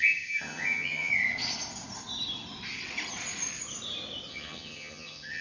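Small birds chirping and singing: short whistled phrases that step up in pitch, once at the start and again near the end, with scattered higher chirps between. Under them there is a steady rushing noise.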